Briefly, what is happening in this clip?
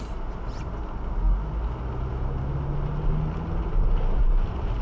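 Car engine and road rumble heard from inside the cabin through a dash camera, as the car pulls away and speeds up.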